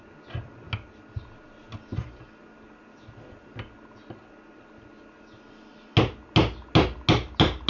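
Hammer blows on a lathe cutting bit that has been sharpened and used as a chisel against the glued-on magnets of a stepper-motor rotor, to knock them off. A few light taps come first, then, about two-thirds of the way in, a quick run of loud sharp strikes, about four a second.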